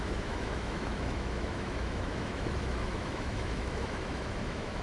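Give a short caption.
Steady rush of river water running over a rocky riffle.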